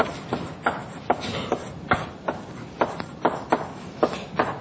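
Chalk tapping against a blackboard as words are written: a string of sharp, uneven taps, about two to three a second.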